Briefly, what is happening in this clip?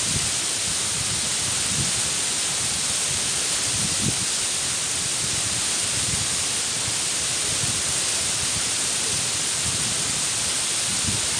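Mumlava waterfall pouring over icy rock ledges into a pool: a steady, unbroken rush of falling water.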